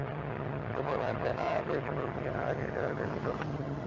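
Steady low jet rumble from a four-engined Airbus A380 on final approach, heard from the ground, with a voice talking over it about a second in.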